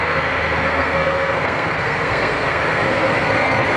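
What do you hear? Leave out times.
Scania-chassis Neobus New Road coach's diesel engine running as the coach rolls slowly past at close range. It grows steadily louder, a low engine drone under a rising hiss.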